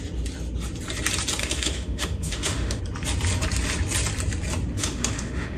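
Quick irregular light clicks and taps of a small metal springform cake tin being handled and worked open, with faint rustling of the paper under it.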